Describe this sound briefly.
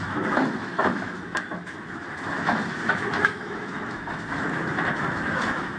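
Train of aluminum coal hopper cars rolling past close by: a steady rumble of steel wheels on rail.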